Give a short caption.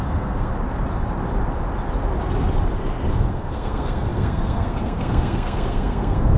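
Outdoor city ambience dominated by a loud, uneven low rumble of wind buffeting the microphone of a handheld 360 camera.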